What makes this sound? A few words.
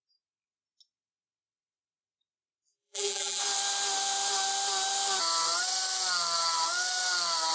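file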